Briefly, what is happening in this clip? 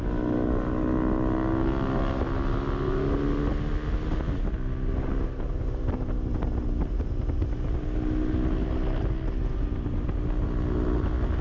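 Honda Grom mini motorcycles' small single-cylinder engines running past in a string, their engine notes rising and falling with the throttle through the bends, over heavy wind noise on the microphone.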